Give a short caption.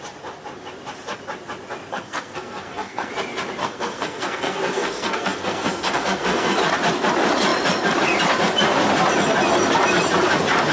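Steam locomotive W22, a Beyer, Peacock W-class 4-8-2, working a passenger train: its rapid exhaust chuffs and the running of the carriages grow steadily louder as it approaches.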